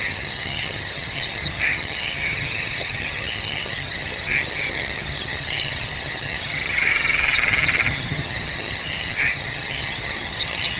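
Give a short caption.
Frogs calling at a dam.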